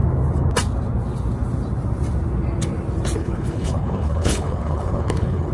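A spade chopping into lawn sod and soil, about five sharp strikes at uneven intervals, over a steady low rumble.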